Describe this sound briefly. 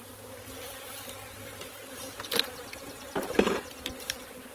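Honeybees buzzing in a steady hum around an open hive.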